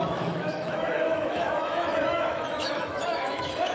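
Sound of a basketball game in a gymnasium: voices from the crowd and bench run throughout, and a basketball bounces on the hardwood court as it is dribbled.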